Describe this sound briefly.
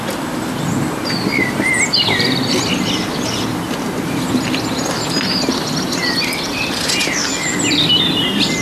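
Songbirds chirping and warbling over a steady low outdoor rumble.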